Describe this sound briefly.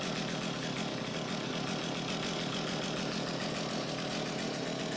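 Stihl MS210 two-stroke chainsaw being pull-started on a newly fitted aftermarket carburetor: a couple of quick yanks of the starter cord.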